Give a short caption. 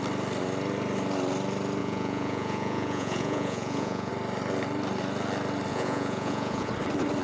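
Parkside PBM 132 B1 petrol lawn mower's 132 cc four-stroke engine running at a steady speed while mowing grass in mulching mode.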